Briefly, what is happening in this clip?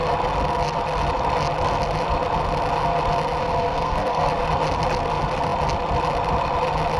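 Steady wind rush and tyre noise from a road bike riding at speed, picked up by a handlebar-mounted camera.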